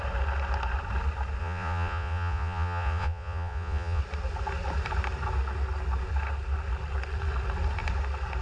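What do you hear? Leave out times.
Heavy, steady wind noise on the microphone over the rush of water and spray along an RS400 sailing dinghy's hull as it sails fast through choppy water.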